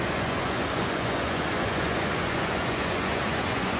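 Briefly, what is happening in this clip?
Steady, unbroken rushing noise of falling water.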